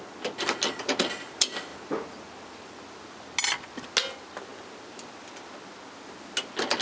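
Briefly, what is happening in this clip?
Metallic clicks and clinks of a hand-operated RCBS RC IV reloading press being cycled to point-start .224 bullets in a swaging die, with jackets and bullets clinking as they are handled.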